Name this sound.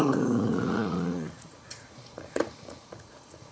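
dog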